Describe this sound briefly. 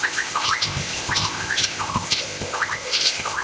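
Red-vented bulbuls calling.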